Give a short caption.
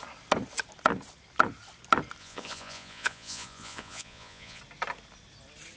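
Meat cleaver chopping through raw pork belly onto a thick wooden chopping block.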